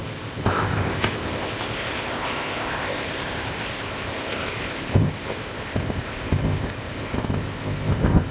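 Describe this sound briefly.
Track bicycles riding past on a wooden velodrome: a steady rushing noise of tyres and air, with several louder swells as riders go by close.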